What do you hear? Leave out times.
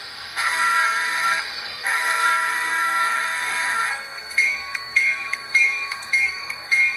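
HO-scale model diesel locomotive's onboard sound: two long horn blasts.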